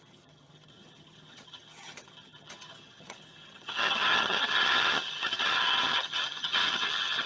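Hallicrafters S-120 vacuum-tube shortwave receiver being tuned across the band: faint hiss with scattered clicks, then about four seconds in a loud rush of static from its speaker.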